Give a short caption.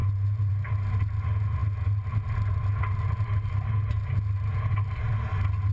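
A 1994 Ford Bronco driving slowly off-road, heard from beneath the chassis: a steady low drone of engine and drivetrain with faint scattered ticks.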